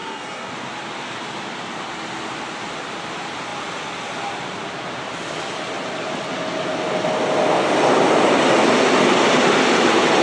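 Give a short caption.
A passenger train hauled by a BLS Re 425 electric locomotive passes at speed, with the rushing rumble of its wheels on the rails.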